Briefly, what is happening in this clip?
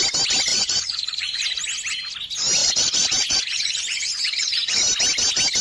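A bird-lure recording.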